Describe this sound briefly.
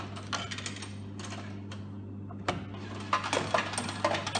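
50p coins clinking through a vending machine's coin mechanism and dropping into the change-return cup, in several bursts of metallic clatter. A steady low hum runs underneath.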